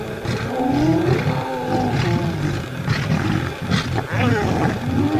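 A group of spotted hyenas calling over one another: repeated rising and falling whoops over low grunting.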